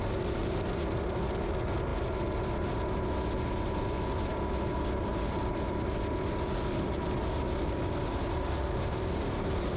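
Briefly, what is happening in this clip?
Yamaha Ténéré 700's 689 cc parallel-twin engine running at a steady highway cruise, under heavy wind and road noise on the helmet-mounted camera microphone.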